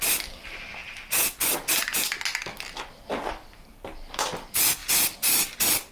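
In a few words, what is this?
spray can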